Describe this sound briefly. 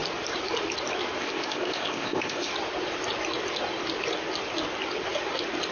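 Domestic cat lapping water from a plastic basin: faint, quick wet ticks of the tongue at the water's surface.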